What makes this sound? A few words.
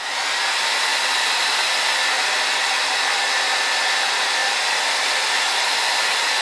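hair dryer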